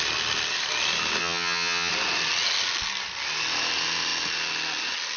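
Electric fillet knife running with a steady motor buzz as its blades cut fillets from crappie, dipping briefly a little after three seconds.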